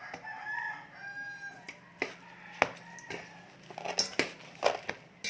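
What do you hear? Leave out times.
A metal spoon clinking and scraping against a stainless steel mixing bowl as grated coconut is stirred.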